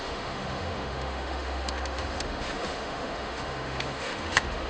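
Car engine idling with a steady low hum over a background hiss, and a sharp click about four and a half seconds in.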